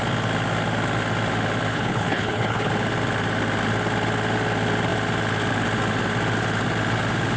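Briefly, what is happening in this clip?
Kubota compact tractor's diesel engine running steadily as the tractor drives through a flooded rice paddy.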